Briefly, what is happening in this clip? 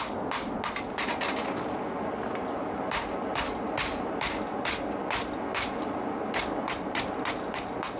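Hand hammer forging a hot steel bar on a steel anvil.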